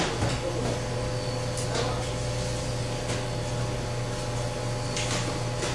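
Steady low machine hum, with a thin high tone joining about half a second in. A few light clinks of a utensil on a plate are scattered through as a piece of dessert is served.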